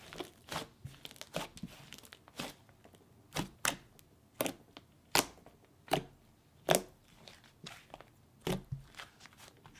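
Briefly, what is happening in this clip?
Thick, chewy white slime mixed with soft clay being squished, pressed and stretched by hand, giving irregular sharp pops and crackles, with small sizzly crackles between them.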